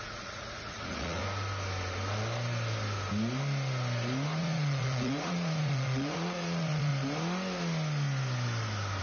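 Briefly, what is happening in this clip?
Mitsubishi Lancer's 1.5-litre four-cylinder engine revved during an exhaust back-pressure test, with a pressure gauge fitted in the oxygen sensor port.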